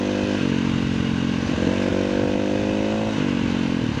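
KTM 350 EXC-F single-cylinder four-stroke enduro engine running steadily as the bike cruises along a dirt track. Its pitch shifts slightly about half a second in and again near the end.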